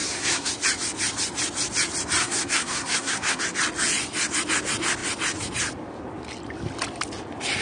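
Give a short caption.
Stiff-bristled scrub brush scrubbing a bronze plaque in quick back-and-forth strokes, working off a wet salt, vinegar and flour cleaning paste.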